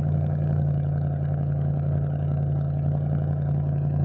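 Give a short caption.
Straight-piped 2009 Ford Crown Victoria 4.6-litre V8 cold-started.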